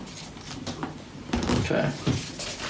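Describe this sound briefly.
Scissors snipping kinesiology tape to round off the corners of a strip: a few faint, short cuts and handling sounds spread out.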